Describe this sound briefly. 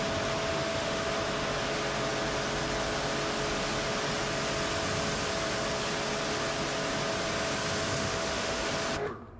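Bormann Pro BPW 5000 electric pressure washer spraying through its narrow 15-degree nozzle: a loud, steady hiss of the water jet over a steady motor-and-pump whine.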